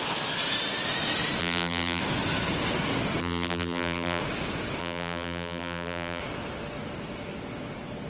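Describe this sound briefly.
Airbus A320-family airliner's jet engines during a go-around, passing low overhead.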